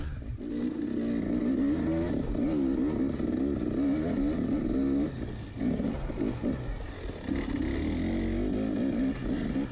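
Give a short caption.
Enduro dirt bike engine, heard from the rider's own bike, revving up and down continuously as the throttle is worked on a rough trail.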